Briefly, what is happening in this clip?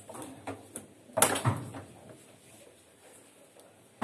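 Foosball play.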